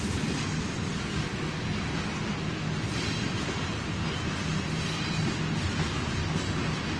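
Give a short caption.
Freight cars of a long mixed freight train rolling past: boxcars, covered hoppers and tank cars making a steady rumble of wheels on rail. A few sharp clanks stand out along the way.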